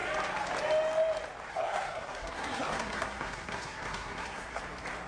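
Concert audience applauding, with voices calling out over the clapping; the sound cuts off abruptly just before the end.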